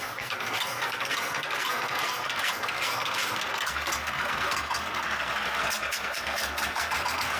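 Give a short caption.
A ZS1115 single-cylinder diesel engine.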